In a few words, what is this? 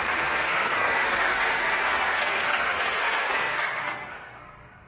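applause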